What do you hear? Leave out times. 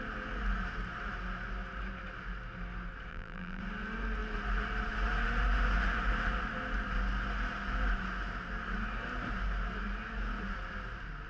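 Snowmobile engine running under changing throttle, its pitch rising and falling, over a steady hiss and low rumble of wind on the microphone.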